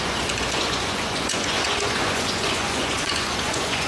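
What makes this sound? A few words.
socket wrench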